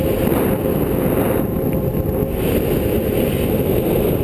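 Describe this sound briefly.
Steady wind noise on the camera microphone from the airflow of a paraglider in flight, a loud, low rumbling rush.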